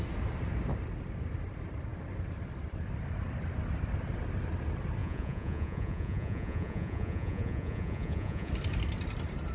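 Steady low rumble of road and engine noise inside a moving car's cabin. A brief high hiss comes about eight and a half seconds in.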